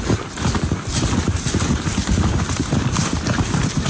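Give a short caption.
Hoofbeats of purebred Arabian horses under riders: a quick, dense, uneven run of hoof strikes.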